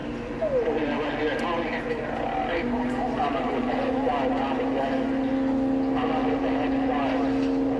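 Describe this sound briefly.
CB radio transmissions: garbled, overlapping voices heard through a radio speaker, too muddled to make out.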